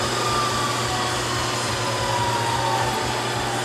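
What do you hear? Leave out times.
CNC milling machine cutting a small solid-steel part under flood coolant: a steady machining noise with a whine from the spindle.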